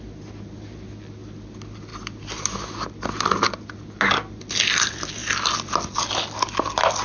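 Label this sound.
slime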